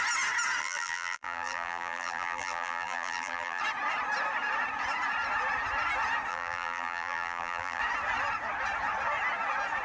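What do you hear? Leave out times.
A large flock of geese honking in a dense, continuous chorus.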